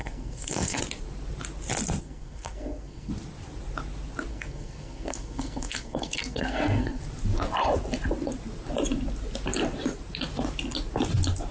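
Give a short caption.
Close-up ASMR mouth sounds for a mock eating role play: irregular wet clicks, smacks and licks.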